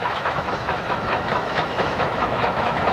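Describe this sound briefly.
BR Standard 4MT 2-6-4 tank steam locomotive working a passenger train past: steam exhaust and carriage wheels clattering over the rail joints.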